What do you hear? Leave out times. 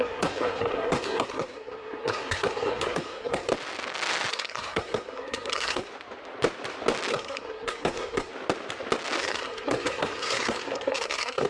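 Fireworks display.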